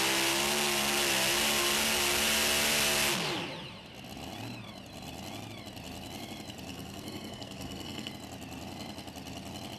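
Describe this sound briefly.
Two-wheel-drive pulling truck's engine running at the starting line.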